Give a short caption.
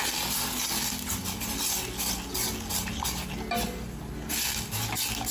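Wooden spoon stirring milk with melted butter in a stainless steel saucepan, scraping and knocking against the pan in repeated, irregular strokes.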